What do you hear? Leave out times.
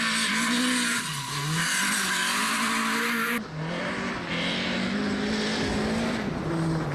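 Peugeot 208 R2 rally car's 1.6-litre four-cylinder engine revving hard, its pitch rising and falling again and again through gear changes, with gravel hissing under the tyres.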